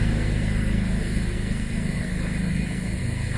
Traditional New Year, The plaza in front of the temple, The sound of firecrackers, Motorcycle sound, Very many children are playing games, Zoom H4n+ Soundman OKM II